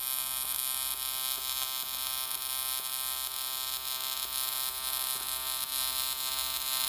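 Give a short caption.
AC TIG welding arc on 1/8-inch aluminum at a fixed 125 amps from a trigger switch.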